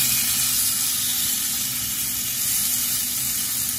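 Strips of raw beef sizzling in a hot oiled frying pan, a steady hiss that starts as the meat hits the pan.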